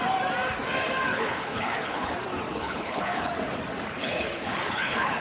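A basketball being dribbled on a hardwood court, over the steady background chatter of an arena crowd.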